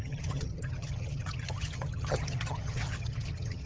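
Pond water sloshing, with scattered small splashes and drips as water chestnut vines are lifted dripping out of the water by a harvester standing in the pond, over a steady low rumble.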